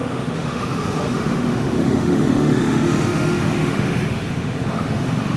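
Steady low background rumble that grows a little louder around the middle and eases off again.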